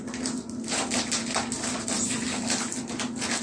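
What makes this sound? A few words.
plastic wrapper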